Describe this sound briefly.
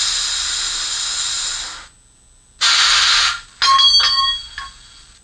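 Coupling sound from the sound decoder of a PIKO N-scale BR 82 steam locomotive model.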